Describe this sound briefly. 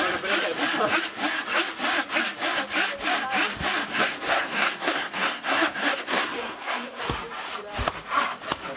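Hand saw cutting through wood in quick, regular back-and-forth strokes.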